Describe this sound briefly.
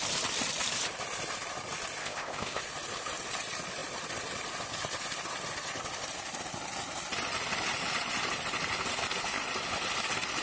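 Water gushing steadily from an irrigation pump's outlet pipe and splashing onto the ground and into a metal pot.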